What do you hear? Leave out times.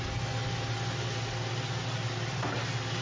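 Marinated chicken pieces sizzling as they brown in oil in a stainless steel skillet, turned over with a plastic spatula that scrapes and knocks against the pan a few times. A steady low hum runs underneath.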